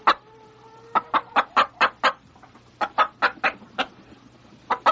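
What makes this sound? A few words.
chicken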